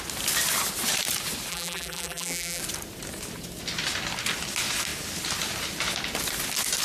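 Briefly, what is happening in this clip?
Paper rustling and crinkling with pencil scratches, as test sheets held on laps are handled and written on. It comes as short, irregular rustles over a quiet room.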